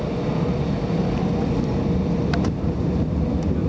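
Airbus A319 jet engines running at takeoff/climb power, heard inside the cabin as a loud, steady rumble with a steady hum over it.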